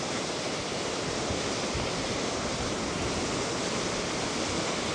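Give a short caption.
Lake waves washing ashore.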